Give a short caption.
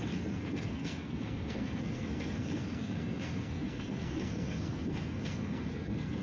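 Freight train's boxcars and grain hopper cars rolling past, a loud, steady rumble with the wheels clicking continually over the rail joints.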